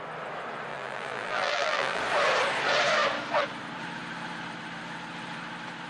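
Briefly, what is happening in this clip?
Box truck's engine running as it drives up.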